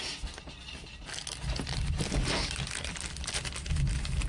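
Crinkling and tearing of a foil trading-card pack wrapper, a dense run of small crackles that picks up about two seconds in.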